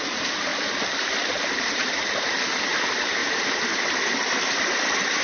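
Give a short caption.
A small stream running over flat rock slabs, the water splashing down low cascades in a steady rush.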